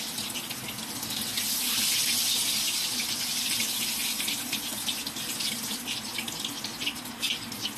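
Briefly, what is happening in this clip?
Puff-pastry empanadas deep-frying in hot oil in a steel wok: a steady sizzle. There are a few sharp knocks of a metal ladle against the wok.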